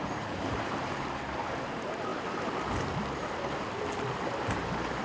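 River water rushing steadily, an even rushing noise with no clear breaks.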